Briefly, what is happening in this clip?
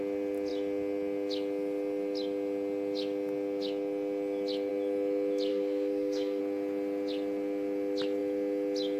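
Welding transformer humming steadily under load as it drives current through a flat two-core cable, heating the conductor until the insulation smokes.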